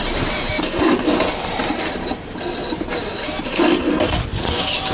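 Small receipt printer running in short stretches, with paper being handled and scattered clicks.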